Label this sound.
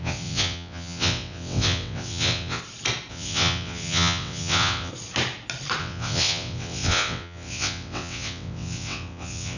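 squeegee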